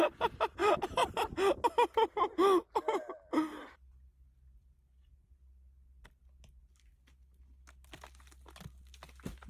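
A man laughing heartily in a quick run of ha-ha bursts for about three and a half seconds, stopping abruptly. After that there is only a low steady hum with a few faint scattered crunches and clicks.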